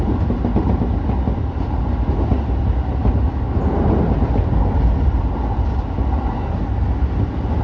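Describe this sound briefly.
E231-series electric train running at speed, heard from the driver's cab: a steady rumble of wheels on rail with a few light clicks.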